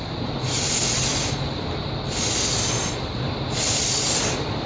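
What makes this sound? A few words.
straw blowing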